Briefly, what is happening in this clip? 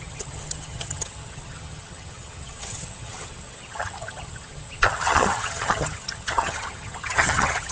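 Hooked snakehead fish thrashing and splashing at the water's surface.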